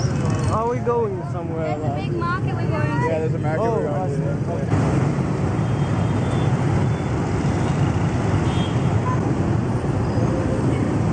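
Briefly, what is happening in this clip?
Dense city motorbike and scooter traffic: a steady, loud din of many small engines, with people's voices mixed in.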